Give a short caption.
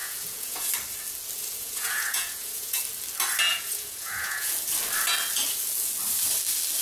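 Vegetables sizzling in oil in a pan while a metal spatula stirs and scrapes them.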